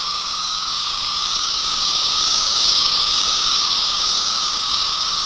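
Chorus of periodical cicadas: a steady, high, droning hiss that swells a little around the middle.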